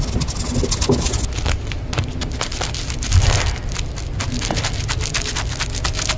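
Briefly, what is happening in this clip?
Small plastic brush scrubbing a resin watch case in soapy water: a continuous run of fine, wet, scratchy bristle strokes.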